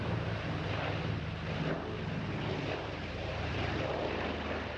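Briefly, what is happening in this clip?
A Lockheed Super Constellation's four Wright R-3350 radial piston engines running with a steady propeller drone as the airliner touches down and rolls along the runway.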